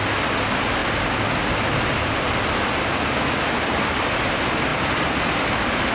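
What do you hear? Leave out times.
Steady, even hiss with a few faint small clicks.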